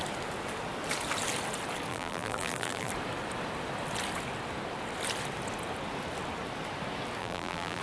Praia Magoito, Sintra, Portugal, waves on rocks
waves breaking on the rocks, Praia do Magoito, Ericeira, Sintra, water